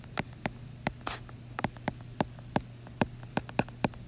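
Stylus tapping and ticking against an iPad's glass screen while writing out math by hand: an irregular string of sharp clicks, about four a second, over a faint steady low hum.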